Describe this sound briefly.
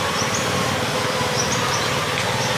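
Outdoor ambience.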